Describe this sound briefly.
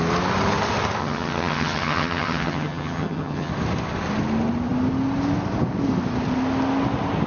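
Mazda CX-5 driving.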